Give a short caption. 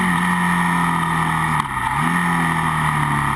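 Sportbike engines revving high and held there during a burnout.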